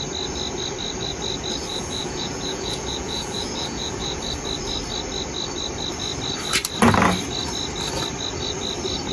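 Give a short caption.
Crickets chirping steadily in a fast, even pulse, with a few faint clicks and knocks of tool work on the oil filter housing.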